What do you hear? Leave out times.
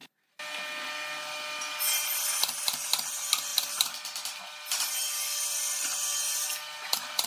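Cordless drill running in long, steady whines as it drives screws into pine boards.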